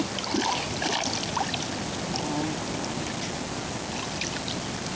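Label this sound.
water splashing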